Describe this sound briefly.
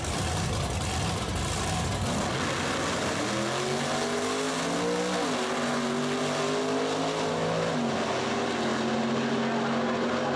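Two drag-racing cars, a supercharged 1956 Chevrolet gasser and a first-generation Camaro, making a side-by-side pass. The engines run with a loud, rough rumble at the line.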